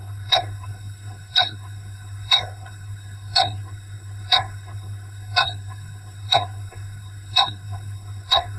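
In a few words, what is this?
clock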